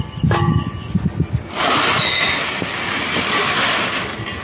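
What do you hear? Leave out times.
Metal kitchen utensils and vessels clinking and clanking, with short ringing tones.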